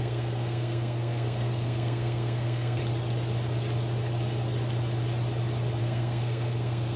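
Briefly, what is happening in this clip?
Ribeye steak frying in hot oil in a wok, a steady sizzling hiss, over a loud, steady low hum.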